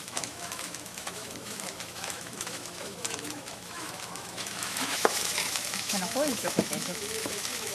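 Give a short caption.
Food sizzling as it fries on a street-stall cooktop, with sharp clinks of metal cooking utensils several times.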